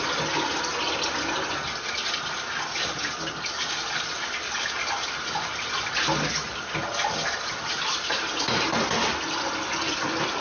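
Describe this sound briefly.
Kitchen tap running steadily into a sink, broken by a few short, sharp knocks.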